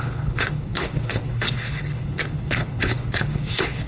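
A tarot deck being shuffled by hand: a quick, irregular run of light card slaps and riffles, about three or four a second.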